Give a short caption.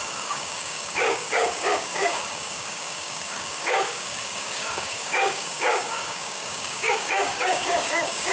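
Dog barking on and off, single barks and quick runs of barks at irregular intervals, over a faint steady hiss.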